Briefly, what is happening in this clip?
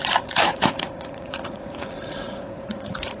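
Foil wrapper of a sports card pack crinkling and crackling as it is torn open and the cards are pulled out by hand.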